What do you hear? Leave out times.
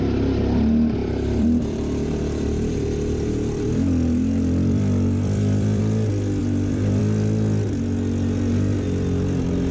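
ATV engine running under way on a dirt track, its revs rising and falling again and again as the throttle is worked. It has a deep, booming note.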